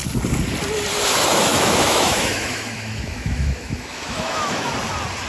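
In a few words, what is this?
sea waves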